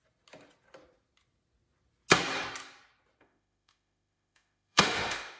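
Hand-operated staple gun firing twice, about two and a half seconds apart, stapling rubber padding in place. Each shot is a sharp snap with a quieter click just after it, and faint clicks come before the first shot.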